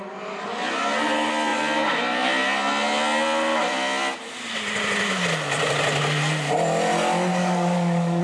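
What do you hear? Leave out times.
Race car engines, several cars in turn, accelerating hard up through the gears: the engine note climbs steeply in each gear and drops back at every upshift, over and over.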